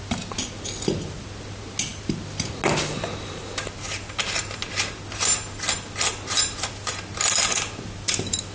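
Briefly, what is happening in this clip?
Handling noise from an unboxed Rover Pompe wine pump, not running: scattered clicks, taps and rubbing as its brass hose fittings and plastic parts are turned and set down.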